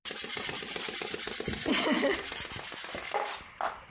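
Clockwork mechanism of a small yellow wind-up toy running on a wooden floor: a rapid, even whirring tick that fades out as the spring runs down, about three and a half seconds in. A child's short vocal sound comes about two seconds in.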